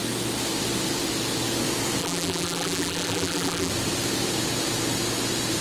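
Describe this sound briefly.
CNC vertical milling machine drilling a breech plug with a 0.272-inch I drill under flood coolant: a steady hiss of coolant spray over the hum of the running spindle.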